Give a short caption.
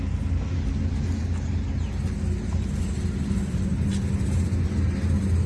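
A vehicle engine idling, a steady low rumble.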